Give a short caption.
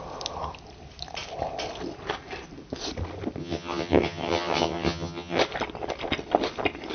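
Close-miked, wet chewing and biting of a cheeseburger: a dense, irregular run of smacks, squelches and small crunches.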